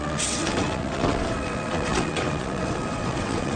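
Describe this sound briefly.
Garbage truck with a McNeilus body, its engine running with a faint steady whine.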